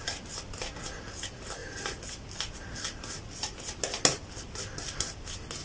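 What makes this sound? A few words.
shaving brush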